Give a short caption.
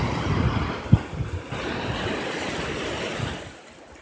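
Small sea waves washing in and foaming over a rocky, shallow shoreline.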